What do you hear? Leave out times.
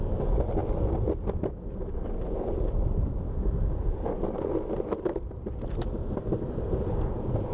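Wind buffeting a shoulder-mounted camera's microphone, with continuous road noise from riding over pavement.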